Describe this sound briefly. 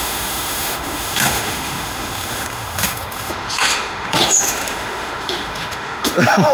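BMX bike knocking against the concrete coping during a double-peg trick attempt.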